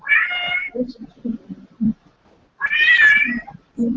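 Domestic cat meowing twice: two drawn-out calls about two and a half seconds apart, with a few dull low thumps between them.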